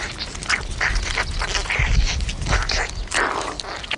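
Wet, irregular sucking, slurping and smacking of a mouth feeding on blood from a small animal held to the lips.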